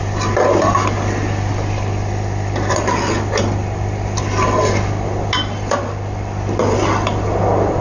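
Metal spoon stirring beef and potatoes in a metal cooking pot, scraping the pot and striking its rim with several sharp clinks at irregular intervals, as the curry is fried in its masala before water goes in.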